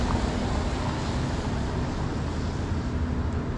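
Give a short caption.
City street traffic heard from a moving bicycle.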